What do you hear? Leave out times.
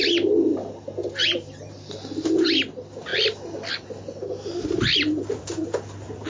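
Domestic pigeons cooing continuously, many birds overlapping.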